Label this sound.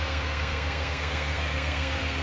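loader engine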